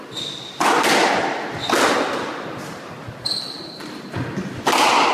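Squash rally: three loud, echoing hits of racket and ball against the court walls, about a half, one and a half and four and a half seconds in, with short squeaks of shoes on the wooden court floor in between.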